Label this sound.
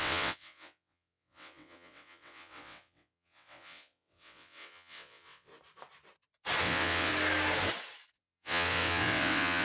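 jigsaw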